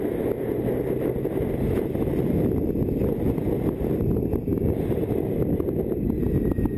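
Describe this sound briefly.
BMW K1600GT touring motorcycle being ridden at a steady road speed: wind rushing over the microphone, a steady low rumble, with the inline-six engine running underneath and its pitch rising briefly a few times.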